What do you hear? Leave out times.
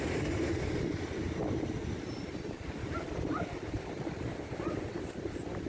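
Strong gusting wind off the sea buffeting the microphone: a loud, low rumble that swells and dips with the gusts.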